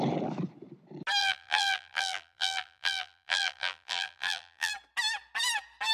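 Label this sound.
black swan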